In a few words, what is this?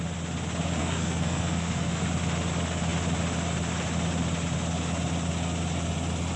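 combine harvester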